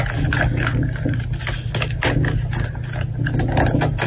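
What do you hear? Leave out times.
Paper being folded and creased by hand: scattered rustles, scrapes and sharp little ticks as folds are pressed flat, a few louder taps among them. A steady low hum runs underneath.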